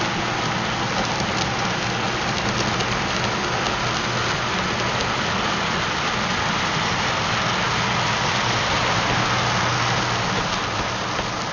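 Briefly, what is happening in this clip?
HO-scale model train's covered hopper cars rolling past on the track.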